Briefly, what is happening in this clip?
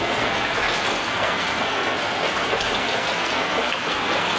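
Heavy rain falling steadily on a corrugated metal roof and concrete walls: a constant hiss of dense drops that keeps the same strength throughout.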